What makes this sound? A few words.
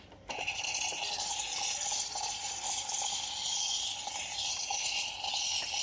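steam wand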